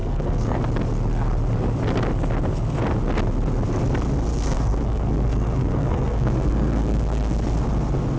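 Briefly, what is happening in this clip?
Strong wind buffeting the microphone on a boat at sea, over the steady low rumble of the boat.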